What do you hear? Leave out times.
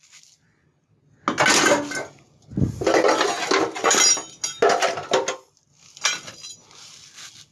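Rusty scrap metal being rummaged through by hand: clanks, clinks and scrapes of tins, pipes and old tools knocking against each other, in five bursts with short silences between.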